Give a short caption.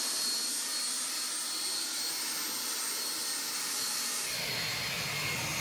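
Corded Black & Decker electric leaf blower running steadily at full power, blowing snow: a rush of air with a high motor whine.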